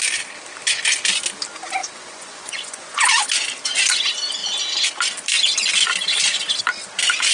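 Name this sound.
tableware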